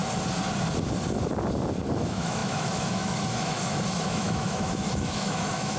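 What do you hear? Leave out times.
Bombardier Global Express business jet's turbines running steadily on the ground: a steady whine over a broad rush of jet noise.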